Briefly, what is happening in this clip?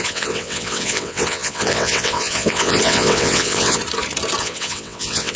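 European goldfinches chirping faintly.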